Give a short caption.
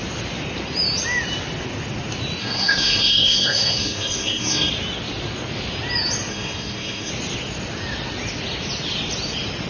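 Small birds chirping and twittering over a steady outdoor hiss.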